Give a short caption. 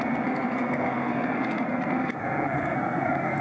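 Airliner cabin noise in cruise: a loud, steady drone of jet engines and rushing air.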